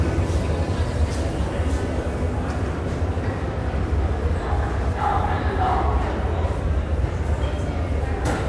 plaform underground, Alexanderpl., Berlin, Germany - U-Bahn U8 platform 10pm
Deutschland, 11 February 2017, ~22:00